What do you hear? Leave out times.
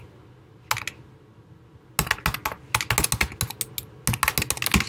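Typing on a computer keyboard.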